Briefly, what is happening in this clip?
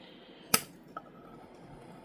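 Scissors snipping at the wire ties that hold an orchid to a wooden mount: several short, sharp clicks.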